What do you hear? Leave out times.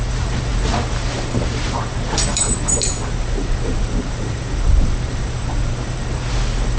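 Fingernails scratching the fabric of a dog bed.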